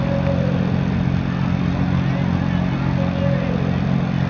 neoscenes: street party and generator